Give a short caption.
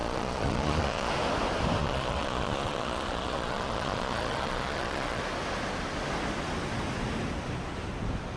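Wind rushing over the microphone of a camera on a moving bicycle.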